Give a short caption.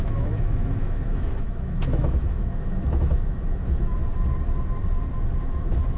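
Bus driving over a rough, unpaved rocky road, heard from inside the cabin: a steady low engine and road rumble.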